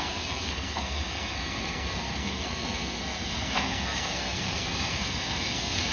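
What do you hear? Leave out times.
A steam locomotive approaching.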